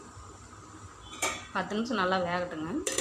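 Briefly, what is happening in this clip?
Water poured from a steel tumbler into a metal cooking pot of greens, a soft steady splashing.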